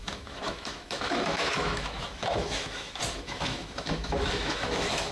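A cardboard model-kit box being handled and opened, its inner cardboard tray sliding out. The sound is a run of irregular scraping and rubbing with a few light knocks.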